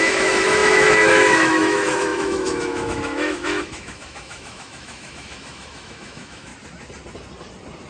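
Nickel Plate Road 765, a 2-8-4 Berkshire steam locomotive, blowing its steam whistle: a loud chord of several tones, dipping slightly in pitch just before it cuts off about three and a half seconds in as the engine passes. Then the passenger cars roll by, much quieter.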